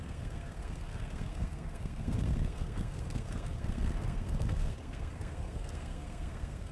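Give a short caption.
An engine passing close by.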